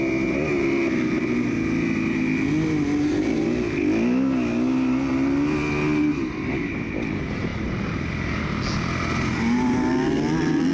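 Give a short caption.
Motocross motorcycles racing, several engines at once climbing and dropping in pitch over and over as they rev hard and shift.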